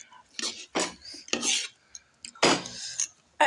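Spoons and forks scraping and clinking against plates and bowls during a meal, in several short bursts. A brief voice is heard near the end.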